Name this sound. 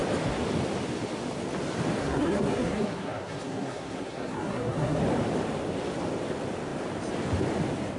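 wind noise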